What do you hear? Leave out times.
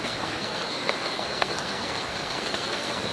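Tropical rainforest ambience: a steady high-pitched calling chorus runs over a constant hiss, with a few faint clicks.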